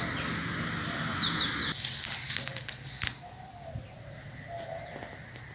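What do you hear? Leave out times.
Outdoor garden ambience: insects keep up a steady high, pulsing chirr.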